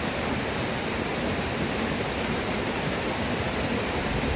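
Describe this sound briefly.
Waterfall rushing steadily down a narrow rock chute, an even, unbroken wash of falling water.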